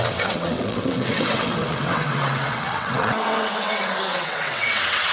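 Mk2 Ford Escort rally car sliding sideways through a wet hairpin, its engine revving high and falling in pitch in the first second. About three seconds in the sound cuts abruptly to a Toyota Corolla rally car approaching on the wet road, its engine rising in pitch.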